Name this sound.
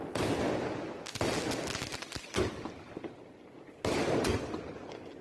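fireworks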